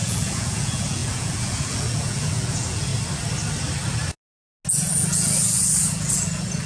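Steady low rumble with a faint hiss over it, cut off for half a second about four and a half seconds in and followed by a brief burst of high hiss.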